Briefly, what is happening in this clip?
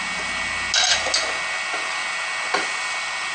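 Light metal clicks and taps of nuts and parts being handled on a steel flywheel.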